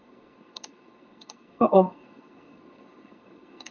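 Light clicks of a computer mouse, three times over a few seconds, each a quick double tick of button press and release.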